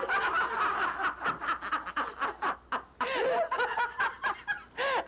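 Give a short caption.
Several people, men and a woman, laughing hard in quick rhythmic bursts of "ha-ha-ha", the pitch rising and falling, with a couple of brief pauses for breath.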